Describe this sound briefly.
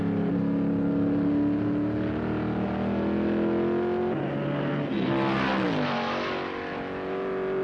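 Lola T70 coupe's V8 racing engine heard from the cockpit at speed.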